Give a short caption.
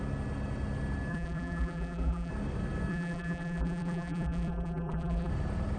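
Helicopter heard from inside the cockpit in flight.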